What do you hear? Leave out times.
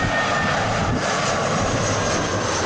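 Airbus A320-family jetliner on final approach, its turbofan engines' roar and whine growing louder as it nears.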